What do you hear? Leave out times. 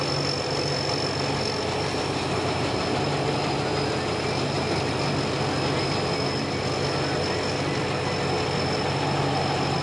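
Sincharoenyont tracked rice combine harvester running steadily under load as it cuts and threshes lodged rice: engine and threshing machinery drone, with a thin steady high whine over it.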